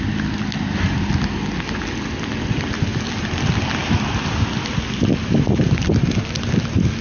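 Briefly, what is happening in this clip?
Wind buffeting the microphone over outdoor street ambience, with irregular low knocks and rumbles.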